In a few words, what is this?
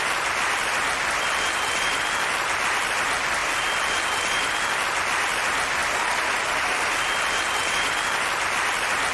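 applause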